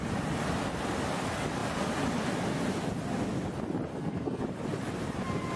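Storm waves crashing over a seawall and floodwater rushing through a flooded street, a steady heavy rush of surf, with wind buffeting the microphone.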